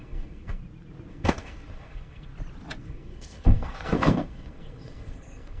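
Footsteps crunching on pine-needle-covered forest ground, with a sharp click about one and a half seconds in and a thump followed by rustling near the middle as a case and clothes are put down on the ground.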